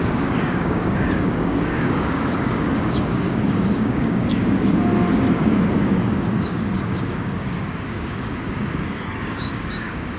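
Distant low rumble of a 2TE25KM twin-section diesel freight locomotive working its train. The rumble swells to its loudest about halfway through, then eases off, with birds chirping over it.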